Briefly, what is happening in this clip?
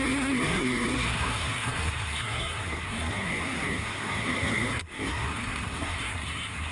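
Enduro dirt bike engine revving up and down as it is ridden along a sandy trail, its pitch rising and falling again and again with throttle and gear changes, over steady wind and riding noise on the microphone.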